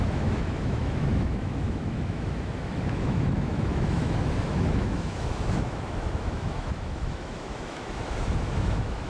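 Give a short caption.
Ocean surf washing on a sandy beach, with wind buffeting the camcorder's microphone in a steady low rumble.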